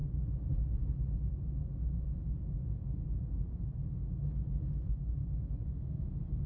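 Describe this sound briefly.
Steady low rumble of a car driving, heard from inside the cabin: engine and tyre noise.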